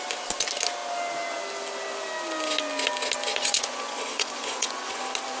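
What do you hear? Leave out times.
Utility knife blade drawn along a steel ruler, scoring a thin cedar strip: faint, short cutting clicks and scrapes, a dozen or more at an uneven pace.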